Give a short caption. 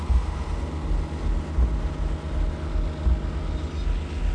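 Wood-Mizer LT40 Wide bandsaw mill running and sawing through a butternut log.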